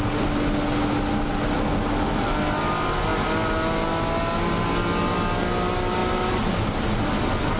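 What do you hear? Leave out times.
BMW E46 M3's S54 straight-six engine run hard, heard inside the stripped cabin, its pitch climbing and falling again and again as it is driven through the gears. A steady rushing road and wind noise runs underneath.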